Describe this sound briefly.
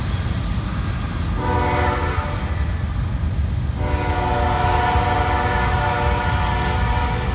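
Freight train's locomotive horn sounding in blasts.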